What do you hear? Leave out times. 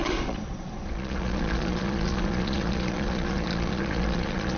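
Coconut-milk sauce with crab and green beans simmering in a pan, a faint bubbling.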